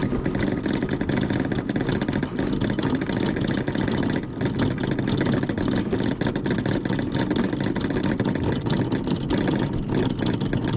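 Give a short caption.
Wiegand summer bobsled running down its metal trough: a steady rolling rumble from the sled's wheels on the track, with many small rattles and knocks.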